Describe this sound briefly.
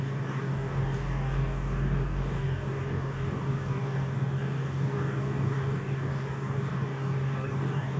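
A steady low hum over a hiss, unchanging in level throughout.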